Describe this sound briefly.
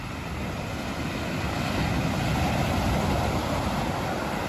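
Rough sea surf breaking and washing up a sandy beach.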